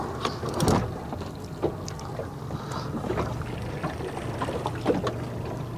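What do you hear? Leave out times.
Outboard motor running steadily at low trolling speed, faint, with a few light knocks.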